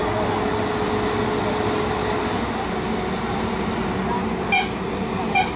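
Heavy truck diesel engines running steadily under load while an old crane tow truck winches a stuck goods truck out by cable, with a steady whine that drops slightly in pitch partway through. Near the end come three short, sharp honk-like blips about a second apart.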